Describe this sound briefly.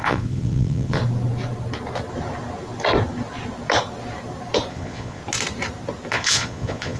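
White slime being kneaded and stretched by hand on a mat, giving irregular small clicks and pops.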